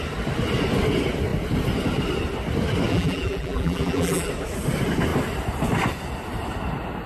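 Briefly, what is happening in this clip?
Amtrak passenger train passing close alongside the platform. A steady whine of several tones rises over a growing rumble as it comes in.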